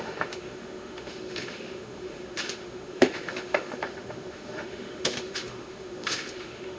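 A spoon scooping food from a bowl and dropping it onto aluminium foil: scattered light clicks and knocks with a few brief foil crinkles, over a steady low hum.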